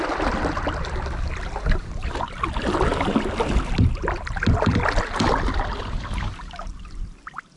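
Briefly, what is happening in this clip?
Kayak paddle strokes dipping and splashing through water.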